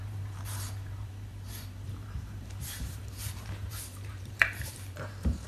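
A French bulldog and a St Bernard play-wrestling: soft rustles and mouthing noises, with a sharp click late on and a low thump just after it, over a steady low hum.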